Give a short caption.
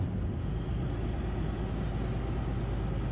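A boat engine runs steadily close by, its pitch shifting slightly now and then.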